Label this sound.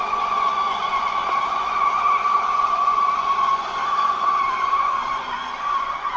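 RC car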